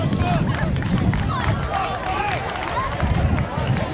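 Many overlapping children's and adults' voices calling and chattering at once, none clear enough to make out, over a steady low rumble.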